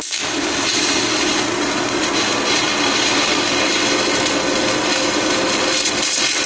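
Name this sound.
TIG welder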